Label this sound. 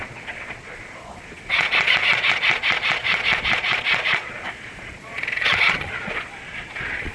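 airsoft gun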